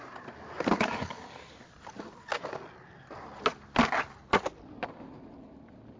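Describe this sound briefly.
Skateboard on a concrete skatepark: wheels rolling, with many sharp cracks from tail pops and landings and a few longer scrapes of the board on ledges.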